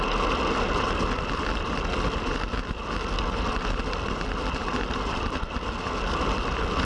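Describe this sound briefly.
Wind buffeting the microphone of a road bike ridden at speed: a steady rushing noise with a heavy low rumble.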